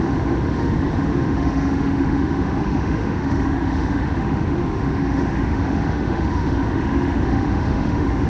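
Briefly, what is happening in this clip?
Steady low rumble with an even hum from a large cruise ship's engines and machinery as it moves slowly past close by.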